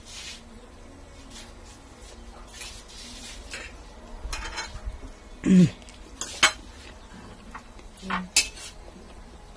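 Spoon and fork clinking and scraping on ceramic plates during a meal, in scattered short strokes. About six seconds in, a louder brief sound slides down in pitch.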